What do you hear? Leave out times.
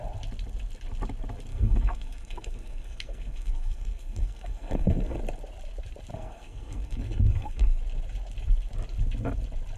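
Muffled underwater water noise heard through a speargun-mounted camera's housing: a steady low rumble with irregular knocks and bumps as the gun and line are handled.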